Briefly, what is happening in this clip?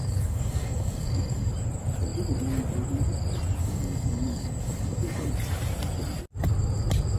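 Insects calling, crickets by their sound.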